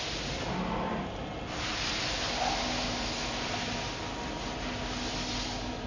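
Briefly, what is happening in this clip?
CNC turning lathe machining an aluminium part.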